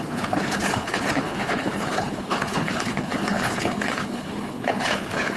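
Small clicks and crinkling of a snack packet and the vending machine's delivery-bin flap being handled as the dispensed item is taken out, with a couple of sharper ticks near the end, over a steady low hum.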